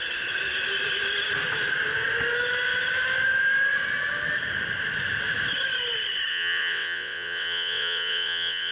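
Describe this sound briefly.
Electric go-kart motor whining at speed, its pitch sliding down as the kart slows for corners and climbing again as it accelerates.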